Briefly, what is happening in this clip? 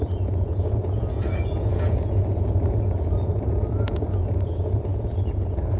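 Wind buffeting the microphone: a loud, steady low rumble, with a few faint high chirps over it.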